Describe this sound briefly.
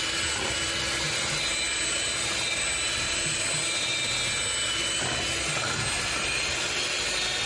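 Electric hand mixer running steadily, its beaters whipping heavy cream in a glass bowl toward stiff peaks.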